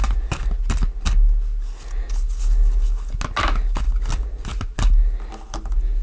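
A deck of tarot cards being shuffled by hand, the cards flicking and snapping against one another in irregular strokes, with louder snaps about three and a half and five seconds in.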